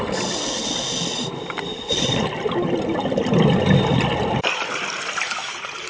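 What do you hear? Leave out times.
Scuba breathing heard underwater.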